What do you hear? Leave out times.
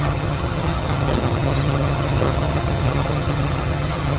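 John Deere crawler dozer's diesel engine running steadily as the blade pushes a pile of dirt, with a few sharp knocks along the way.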